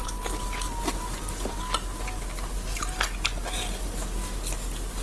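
Close-miked eating sounds: a person chewing by mouth with many wet smacks and crisp clicks, over a steady low hum. The sound cuts off suddenly at the very end.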